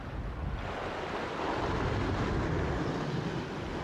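Sea waves washing against the shore rocks, a surge of wash building about a second in and easing off near the end, with wind on the microphone.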